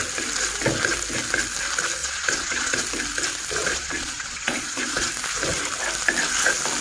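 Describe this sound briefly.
Ginger-garlic paste sizzling in hot oil in a metal frying pan while a spatula stirs and scrapes it around, with many small scrapes over the steady sizzle.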